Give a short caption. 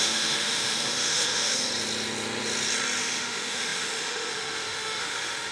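New Holland T6080 tractor's six-cylinder diesel engine running steadily while pulling a Major slurry tanker.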